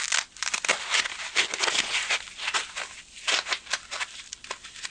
Sound effects > Objects / House appliances
OBJPack Foam
Handling, crushing and tearing expanded polypropylene packaging foam in my hand in a small office environment.